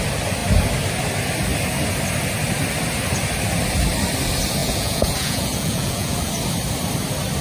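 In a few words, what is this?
outdoor ambience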